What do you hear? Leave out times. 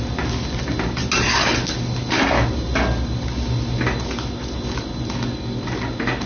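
Slotted metal spatula scraping and knocking on a flat iron tawa as a toasting sandwich is turned over.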